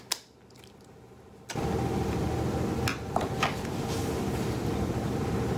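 Two short sharp clicks, then about two seconds in a steady room noise with a low hum starts abruptly and carries on, with a few faint taps over it.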